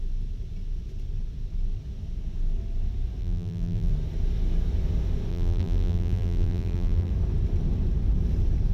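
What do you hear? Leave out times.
A car driving over a cobblestone road, heard from inside the cabin.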